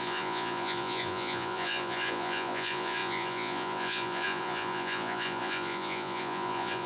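Wire whisk scraping and clicking against the sides of a plastic bowl as it beats a thick paste of jaggery powder and ghee, with a steady faint hum underneath.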